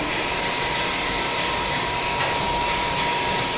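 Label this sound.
metal parts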